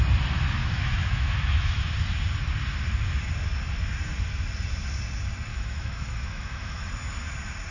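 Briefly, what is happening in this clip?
Airbus airliner's jet engines at takeoff thrust.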